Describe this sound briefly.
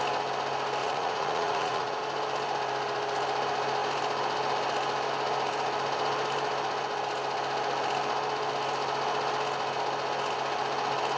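Steady mechanical whirring with a constant humming tone and a low hum beneath it.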